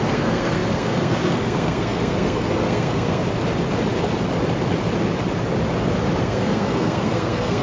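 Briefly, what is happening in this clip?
Motor cruiser's engine running steadily under way, a constant low hum, with wind and water noise over it.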